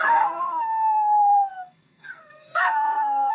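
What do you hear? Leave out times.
West Highland White Terrier howling.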